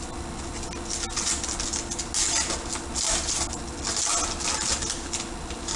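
Foil trading-card pack wrapper crinkling and tearing as hands pull it open, in several short crackly bursts, the loudest about two and a half, three and four seconds in.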